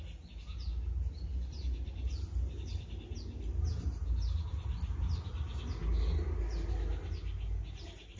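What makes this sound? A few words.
bird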